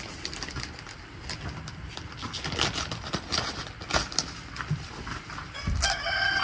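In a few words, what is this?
rooster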